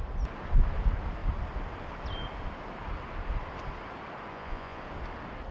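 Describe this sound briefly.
Wind gusting against the microphone over the steady wash of choppy lake waves.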